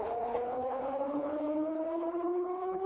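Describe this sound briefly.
Civil defense air-raid siren starting up.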